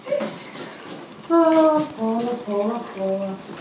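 A person humming a short wordless tune of four held notes that step downward in pitch, starting about one and a half seconds in.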